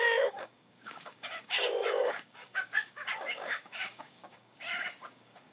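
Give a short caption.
Chickens calling.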